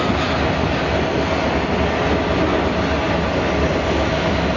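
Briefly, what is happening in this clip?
A long freight train of loaded steel-coil wagons rolling past close by: steady wheel-on-rail rumble and clatter, with a steady high-pitched wheel squeal throughout.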